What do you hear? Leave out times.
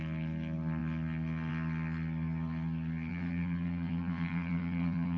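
Single-cylinder 190cc engine in a Honda ATC70 three-wheeler at full throttle.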